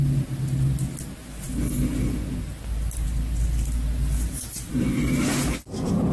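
Metal tweezers picking loose shed skin off a bearded dragon's belly scales: faint, scattered sharp ticks and clicks as the dry skin is lifted, over a low steady hum.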